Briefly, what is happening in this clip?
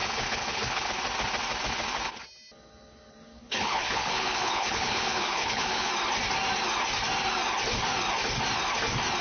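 Mercedes ML350 CDI's OM642 3.0 V6 diesel running at idle with a steady, evenly pulsing beat, on its run after the oil cooler seal replacement and the oil and coolant refill.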